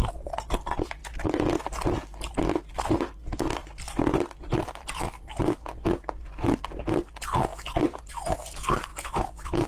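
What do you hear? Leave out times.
A person biting and chewing chunks of soft, snowy white ice.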